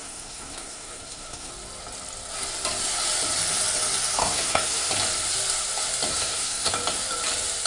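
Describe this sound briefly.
Onions, tomatoes and a freshly added ginger-garlic-cumin paste frying in oil in a clay pot, sizzling.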